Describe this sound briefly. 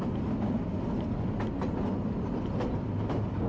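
Narrow-gauge heritage train carriage running along the track, heard from inside: a loud, steady rumble of wheels on rail with frequent irregular clicks and rattles from the wooden carriage.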